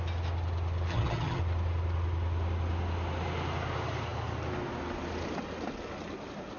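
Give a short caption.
Model railway train, a diesel locomotive hauling coaches, running past on the track: a steady rolling clatter over a strong low hum.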